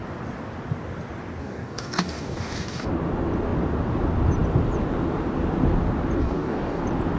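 Wind buffeting the microphone and water noise around a boat, with a light click about a second in and another about two seconds in. About three seconds in the sound changes abruptly to louder, lower wind and water rumble.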